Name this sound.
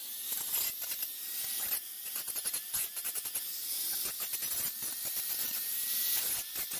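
grinder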